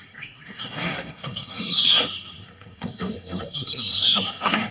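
A forest bird singing the same high, descending phrase over and over, about once every two seconds, with irregular knocks and rustling underneath.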